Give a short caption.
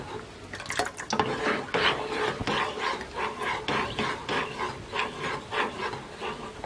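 Spoon stirring hot gelatin liquid in a saucepan.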